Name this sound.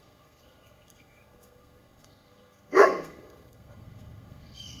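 dog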